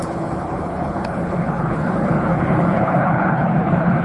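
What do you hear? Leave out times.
Twin-engine wide-body jet airliner on final approach with gear down, passing low overhead.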